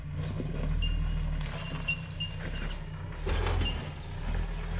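A 4x4's engine running at low revs, a steady low rumble, with a few knocks and clunks about two and three and a half seconds in.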